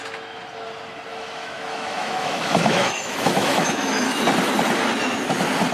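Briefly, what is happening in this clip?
Odakyu 2000-series electric commuter train passing close by.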